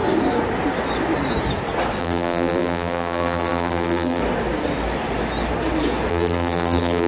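Domestic pigeons cooing in repeated low, rolling calls, with short high chirps from small birds over them.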